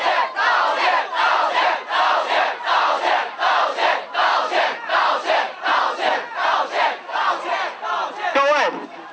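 A crowd of protesters chanting a slogan in unison, loud and rhythmic, with short shouted syllables about twice a second. The chant ends on a falling shout just before the end.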